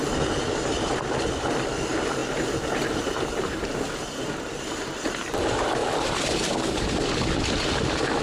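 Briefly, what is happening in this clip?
Wind on the microphone mixed with the rolling and rattling of a fat bike on the move.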